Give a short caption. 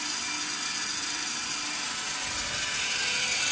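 Continuous seasoning machine running: a steady mechanical whir of motors and a rotating stainless steel flavoring drum, with several steady motor tones over a hiss.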